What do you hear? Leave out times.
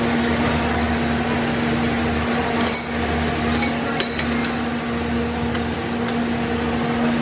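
Pillar drill press running with a steady hum while its bit drills holes through the hub of a cast-iron car brake disc, with scattered sharp metallic clicks from chips and handling.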